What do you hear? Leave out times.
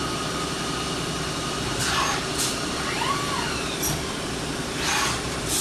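Haas ST-20 CNC lathe running: a steady machine hum, with servo whines that rise and fall several times as the tool turret moves. Short bursts of hiss come and go.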